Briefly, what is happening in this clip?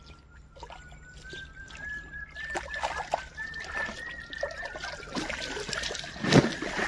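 Pond water splashing and sloshing as wet clothes are swished and scrubbed by hand, in irregular bursts with a few sharper slaps.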